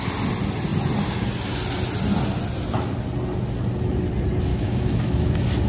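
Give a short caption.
The hiss of flaming oil on a steel teppanyaki griddle dies away, leaving a steady low hum.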